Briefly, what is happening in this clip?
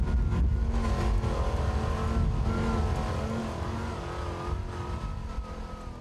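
A vehicle engine running hard.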